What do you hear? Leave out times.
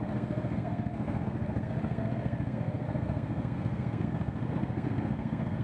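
Go-kart engine idling steadily, a constant low drone with no revving.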